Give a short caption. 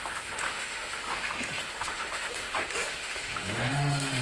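Chicken thighs deep-frying in hot oil in a pan: a steady, dense sizzle full of small crackles.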